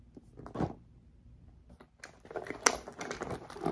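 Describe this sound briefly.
Bags being handled.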